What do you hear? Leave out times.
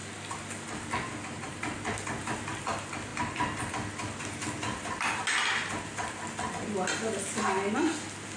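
Qatayef frying in oil in a pan with a steady sizzle, and a metal fork and knife clinking against the pan and the cutting board.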